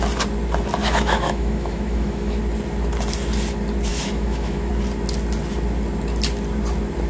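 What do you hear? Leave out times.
Fast-food paper wrappers crinkling and rustling as fries are picked out of them, with scattered small crackles and clicks over a steady low hum.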